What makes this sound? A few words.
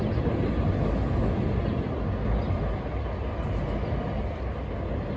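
train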